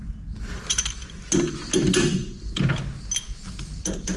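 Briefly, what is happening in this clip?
Chuck key working the jaw screws of a four-jaw independent lathe chuck: scattered metallic clicks, knocks and clunks as the jaws are adjusted one by one and the chuck is turned by hand to centre a square steel bar.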